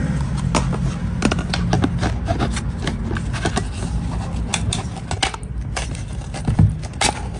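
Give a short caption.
Hands handling hard plastic: scattered clicks, taps and scrapes as an Air Wick Freshmatic dispenser's plastic housing and its refill can are turned over and its battery compartment is opened, over a steady low hum.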